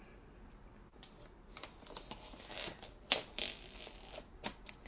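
Scissors cutting open the packaging of a cardboard toy box: a run of short snips and rustles, with a longer cut lasting about a second around three seconds in.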